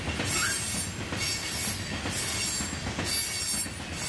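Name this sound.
train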